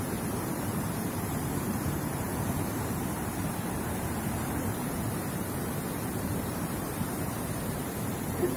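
Steady rush of falling water from a large waterfall, an even noise with no breaks.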